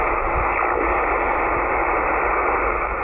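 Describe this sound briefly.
Icom IC-7300 HF transceiver's receiver audio tuned just above the CB band near 27.4 MHz: a steady hiss of band noise held within the radio's narrow audio passband, with a few brief dips in level.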